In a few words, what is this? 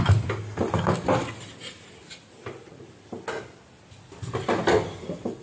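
workbench handling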